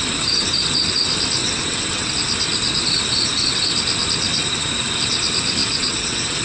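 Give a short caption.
Night chorus of crickets and other singing insects.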